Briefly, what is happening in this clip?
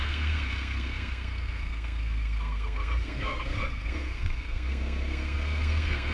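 Dirt bike engine running while riding a rocky trail, pitch rising and falling with the throttle. A few sharp clattering knocks come from the bike over rocks.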